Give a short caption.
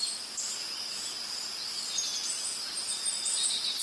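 Woodland insects droning steadily at a high pitch.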